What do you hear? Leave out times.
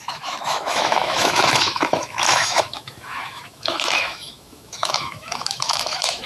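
The cardboard box and plastic inner wrapper of a Dark Fantasy Choco Fills cookie pack being opened by hand: irregular crinkling, rustling and tearing with short sharp snaps.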